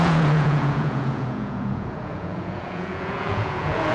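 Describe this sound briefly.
Ferrari sports cars driving past one after the other in a parade.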